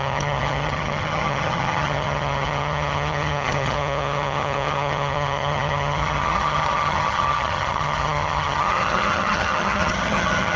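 A steady engine-like drone runs throughout, a low hum with a higher whine above it. The whine rises a little about eight and a half seconds in and steps up again about a second later. A few faint sharp pops from distant fireworks sit under it.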